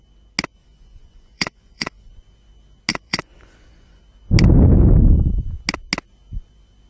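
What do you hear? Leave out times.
Computer mouse button clicking, about ten sharp clicks, some in quick pairs, as wires are placed in a circuit schematic.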